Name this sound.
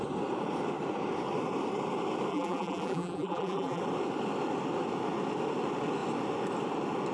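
rushing noise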